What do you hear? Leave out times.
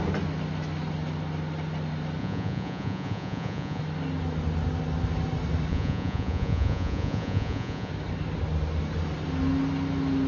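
Caterpillar 330D2 hydraulic excavator's diesel engine running under load while it digs and lifts soil, with a hydraulic whine that comes and goes as the boom and bucket move.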